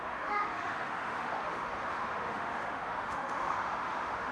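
Steady rush of road traffic, a constant even noise with no single vehicle standing out.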